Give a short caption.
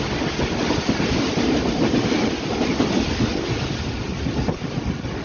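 Moving passenger train heard from inside its coach at the window: a steady rumble of wheels on the rails with continuous clatter.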